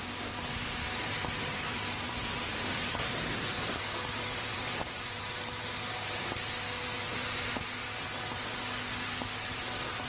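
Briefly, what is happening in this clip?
Gravity-feed spray gun hissing with compressed air as it sprays paint onto a car bumper.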